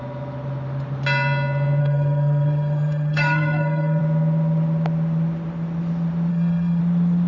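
Church bell tolling, struck about every two seconds, each stroke ringing on with many overtones. A low steady drone rises slowly in pitch underneath.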